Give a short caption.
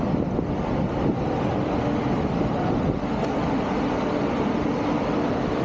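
Indian Railways WAP-7 electric locomotive standing with its equipment running: a steady hum over a dense mechanical rumble.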